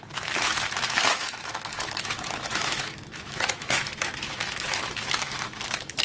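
Clear plastic packaging crinkling as hands pull open a bag and slide out a strip of small plastic packets of diamond-painting drills, in irregular bursts, loudest about half a second in and again around two and a half to three and a half seconds in.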